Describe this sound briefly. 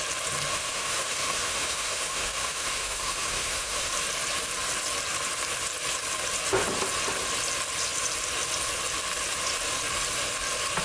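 Chicken pieces sizzling steadily as they fry in hot oil with ginger and garlic paste in a pot.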